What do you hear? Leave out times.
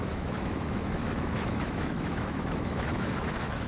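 Racing go-kart engine running hard under load, heard from on board the kart.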